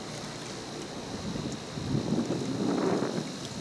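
Wind buffeting the microphone, a rushing noise that gets louder about halfway through, over a faint steady high whine.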